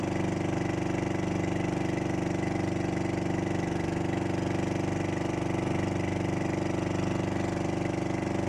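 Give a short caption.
Outrigger fishing boat's (bangka's) engine running steadily under way at cruising speed, with water rushing past the hull and outrigger.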